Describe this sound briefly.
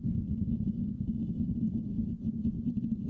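Fingertips scratching and rubbing the metal mesh grille of a Blue Yeti microphone right at the capsule: a dense, unbroken, deep scratching texture.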